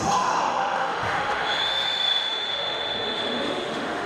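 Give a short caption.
Indoor futsal play: players shouting to each other, with the ball being kicked and bouncing on the wooden court, echoing through a large sports hall.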